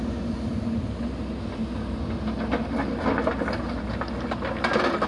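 JCB backhoe loader's diesel engine running steadily under load as the arm swings back. From about two and a half seconds in, its bucket scrapes and clatters into a pile of broken stone.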